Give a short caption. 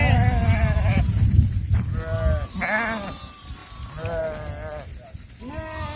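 A flock of sheep bleating on the move: about seven bleats, some overlapping, several with a quavering pitch, over a steady low rumble.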